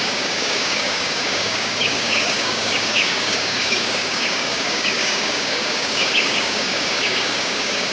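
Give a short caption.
Steady rush of water from the pool's fountains and swimmers' splashing, with short high bird chirps in twos and threes over it several times.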